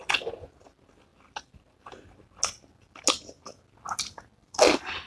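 Close-mic chewing and crunching of a mouthful of food, with scattered short crisp bites; the loudest crunches come about four and a half seconds in, as a stick of radish pickle is bitten.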